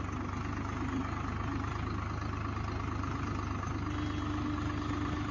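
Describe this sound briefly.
Tractor's diesel engine running steadily while the tractor drives along, heard close up from the driver's seat.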